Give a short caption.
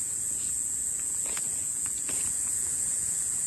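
A steady high-pitched insect chorus, with a few scattered soft knocks, like footsteps, spread through it.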